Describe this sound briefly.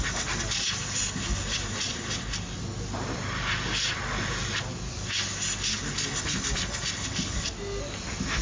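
Compressed air blowing from a hand-held blow gun on an air hose.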